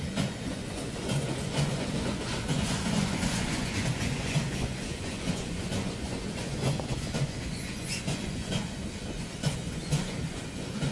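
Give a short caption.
Loaded car-carrier freight wagons rolling past at very low speed: steel wheels clacking and thudding over the rail joints in a slow, uneven rhythm.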